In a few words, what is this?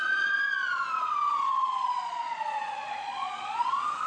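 siren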